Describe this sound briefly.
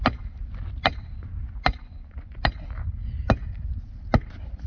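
A hand digging tool chopping into stony soil at the base of a freshly planted sapling.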